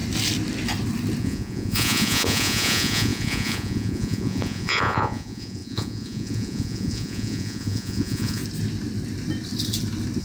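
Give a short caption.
Thin plastic bag crinkling and rustling as flour is seasoned in it, with kitchen containers and utensils clinking and knocking as they are handled.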